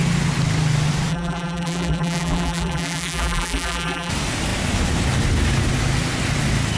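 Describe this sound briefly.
Steady rain on a wet street, with cars and motorbikes driving past, their engines humming and their tyres hissing through the water. Three louder tyre swishes stand out.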